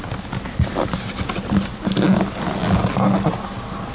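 A cardboard box being handled and turned by hand: irregular rubbing and tapping on the cardboard, with soft knocks just before a second in and again two and three seconds in.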